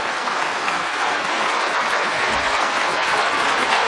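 A large hall audience applauding steadily, growing a little louder.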